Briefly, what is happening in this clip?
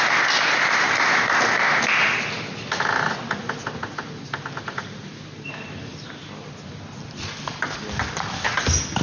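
Table tennis rallies: the ball clicking off bats and table in quick strings of sharp ticks.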